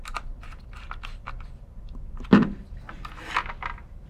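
A run of small, sharp clicks and taps, with one louder knock about two and a half seconds in and a short scraping stretch shortly after.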